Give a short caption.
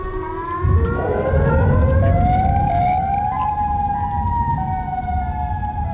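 Several sirens wailing at once, their long tones sliding slowly up and down in pitch, over a loud low rumble.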